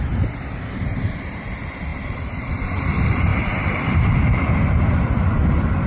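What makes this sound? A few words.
wind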